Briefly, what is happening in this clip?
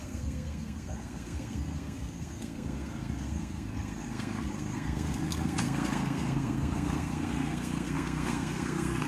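Outdoor ambience with a steady, high, slightly pulsing insect trill throughout.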